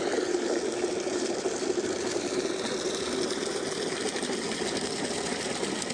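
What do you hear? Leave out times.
Water from an outdoor tap pouring into a plastic bucket as it fills.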